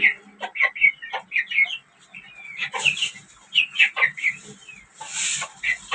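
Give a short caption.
A small group of chickens making many short, high clucks and chirps in quick succession.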